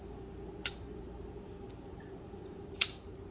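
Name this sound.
folding knife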